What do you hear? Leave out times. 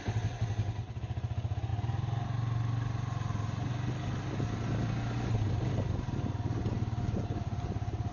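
Motorcycle engine running as the bike pulls away and rides along.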